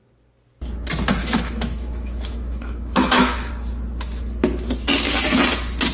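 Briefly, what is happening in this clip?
A plastic tub of water and its frozen ice block being handled in a plastic freezer drawer.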